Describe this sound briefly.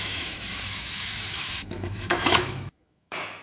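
Gloved hands rubbing a wood finish into a beech axe handle: rough rubbing and wiping strokes in passages that break off abruptly.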